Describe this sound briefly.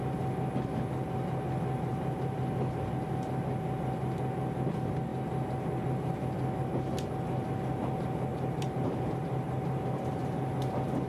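JR Hokkaido KiHa 261 series diesel express railcar running at speed, heard from inside the passenger cabin: a steady drone of engine and wheel-on-rail noise with a constant tone over it.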